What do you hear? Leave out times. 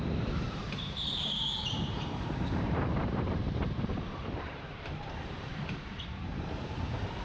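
Go-kart driving at speed on an indoor track, heard from the driver's seat.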